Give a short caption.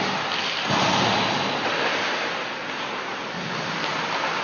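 Ice hockey skate blades scraping and carving on rink ice.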